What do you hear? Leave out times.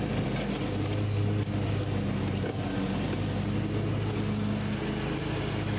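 Hustler Super Z60 zero-turn ride-on mower running steadily while mowing through deep grass.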